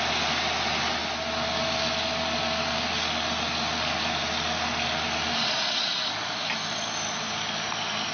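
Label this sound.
combine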